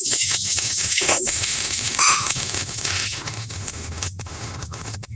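Oil sizzling on a hot iron tawa as a fried egg is lifted off with a spatula, the sizzle dying down over a few seconds. A few light clicks and a low steady hum underneath.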